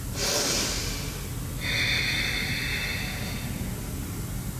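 A woman breathing audibly: a short, sharp breath about half a second in, then a longer, softer breath from about two seconds in.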